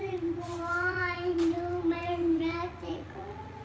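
A young child singing one long drawn-out note, the pitch sagging a little in the middle and coming back up near the end, over a steady low hum.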